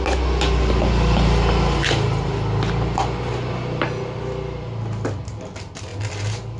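A spoon stirring diced boiled potato and carrot with chopped scallion and celery in a plastic mixing bowl, with scattered light clicks and taps of the spoon and plate against the bowl.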